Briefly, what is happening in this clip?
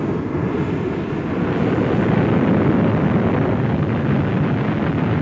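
Whittle turbojet on a test bed as its reheat (afterburner) lights, with extra fuel burning in the jet pipe.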